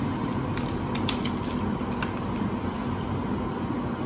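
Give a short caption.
Irregular crackling clicks from hands working through a plastic seafood-boil bag, handling and cracking crab legs.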